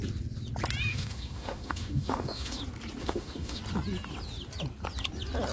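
Birds chirping: many short, high calls in quick succession, some falling in pitch, over a low rumble.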